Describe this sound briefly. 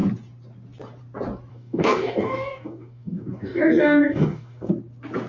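Indistinct, scattered talk from people around a large room.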